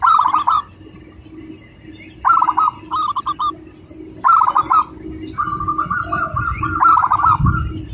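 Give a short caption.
Zebra dove (perkutut) cooing.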